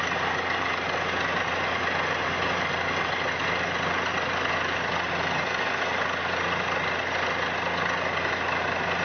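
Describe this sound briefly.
Truck-mounted borewell drilling rig running steadily while drilling, its engine and drilling machinery droning without a break as muddy water and cuttings spray up out of the hole.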